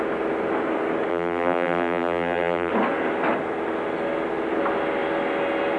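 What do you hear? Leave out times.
Tracked excavator's diesel engine running steadily, with a few faint knocks and clanks from the rubble it is working.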